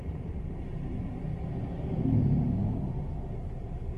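Low road and engine rumble inside the cabin of a moving Suzuki Lapin kei car, swelling louder for about a second a little past two seconds in.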